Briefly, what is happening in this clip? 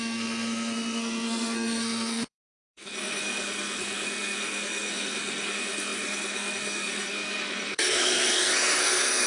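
Electric mixer motor running steadily with a humming whir as it beats instant coffee, sugar and hot water into whipped coffee cream.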